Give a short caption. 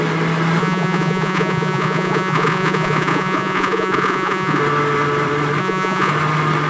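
Electric countertop blender running steadily, its motor humming as it purées a wet mix of fresh coriander, green chilies, garlic and tomatoes into chutney.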